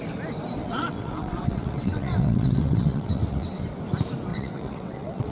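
A bird calling over and over in a quick run of short, high chirps, about three a second, which stops near the end. Beneath it is a low rumble that swells in the middle.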